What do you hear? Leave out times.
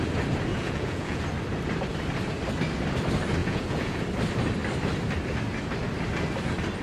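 Freight train of boxcars rolling steadily past, its wheels clicking over the rail joints.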